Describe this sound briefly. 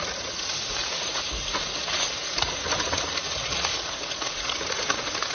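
Tofu scramble with diced onions sizzling steadily in a hot skillet, with short scrapes and clicks as a spatula stirs the pan.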